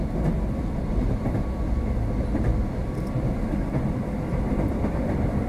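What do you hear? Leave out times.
Subway train running, heard from inside the car.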